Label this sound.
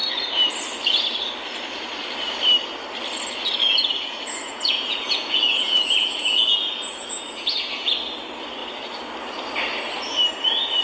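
birds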